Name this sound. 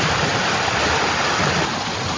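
stream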